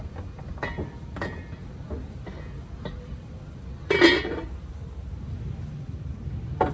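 Kitchen utensils and a plastic cutting board being handled: a few light clinks and knocks, then one louder clatter a little past halfway.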